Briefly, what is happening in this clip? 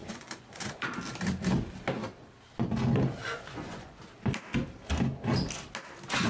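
Irregular knocks, thunks and clatter of interior woodwork being pried loose and broken out by hand, in a cramped steel forecastle.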